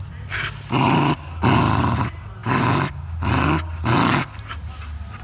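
Dog growling in about five short, rough growls in quick succession.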